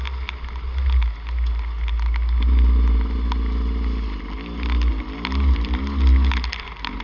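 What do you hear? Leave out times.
Two-stroke 300cc dirt bike engine on a trail ride, revving in repeated bursts that rise and fall in pitch, with short breaks as the throttle is rolled off and on, over a steady low rumble and scattered ticks.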